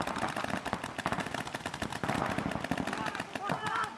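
Several paintball markers firing in rapid streams at once, a dense run of sharp pops with no break.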